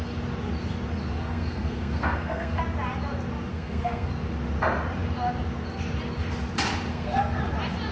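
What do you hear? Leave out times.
A steady low hum under faint distant voices.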